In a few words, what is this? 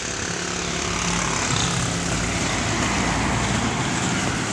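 engine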